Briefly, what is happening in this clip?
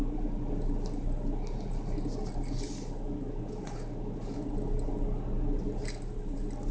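Yarn and a knitted toy rustling as a smile is stitched into it, the yarn drawn through by hand.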